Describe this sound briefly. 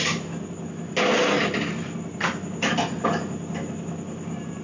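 Metal tongs and a flat spatula clinking and scraping against a tawa on a gas stove as rotis are turned: a handful of sharp clatters.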